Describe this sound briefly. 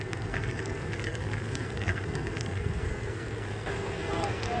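Steady rolling noise of a road bike picked up by a handlebar-mounted camera: tyre and wind noise at riding speed.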